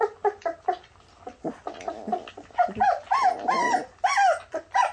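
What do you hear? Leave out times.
Bernese mountain dog puppies whining and yipping: a rapid run of short, high calls.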